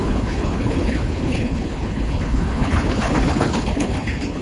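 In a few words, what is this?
freight train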